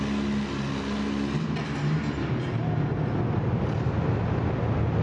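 Antique Farmall tractor engine running hard under load while pulling a weight-transfer sled. About halfway through, its note drops lower and turns rougher as it lugs down against the sled.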